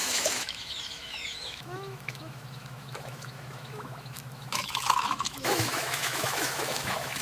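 Water splashing and pouring in irregular bursts, with a steady low hum setting in about one and a half seconds in.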